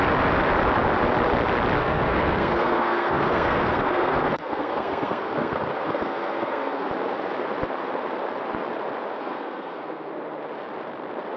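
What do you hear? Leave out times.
Wind rushing over an onboard camera on an electric foam RC plane in flight, mixed with its motor and propeller.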